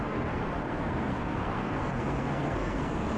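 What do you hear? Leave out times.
Street traffic: steady road noise of cars passing.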